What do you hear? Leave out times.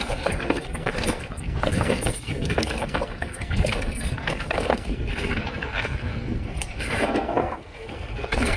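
Mountain bike clattering and rattling down a dry, rocky dirt trail, tyres crunching over dirt and stones in quick irregular knocks, with wind rumbling on the camera microphone.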